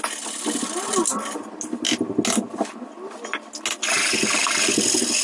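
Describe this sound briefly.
Cotton swab rubbing rust off a small iron tin can, in stretches of scrubbing broken by short pauses, with light clicks and knocks as the can is handled and turned.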